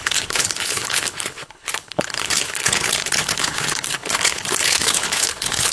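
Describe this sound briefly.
Paper being crumpled and crinkled by hand.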